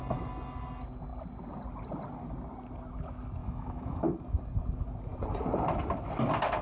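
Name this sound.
fishing reel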